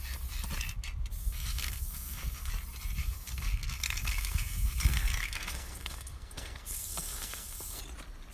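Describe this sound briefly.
Aerosol spray-paint can hissing as paint is sprayed onto a rough concrete wall, in long bursts that stop briefly a few times.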